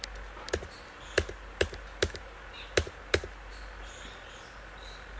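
About seven sharp, irregularly spaced clicks of keys or buttons being pressed on a computer while a web page is scrolled, falling between about half a second and three and a half seconds in.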